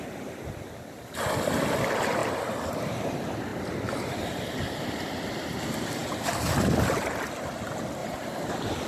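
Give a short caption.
Small sea waves washing and breaking in the shallows, with wind on the microphone.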